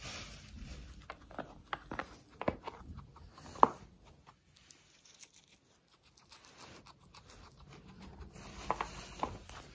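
Silkie guinea pig biting and chewing a dandelion: faint, irregular crisp snips and crunches, the sharpest about three and a half seconds in.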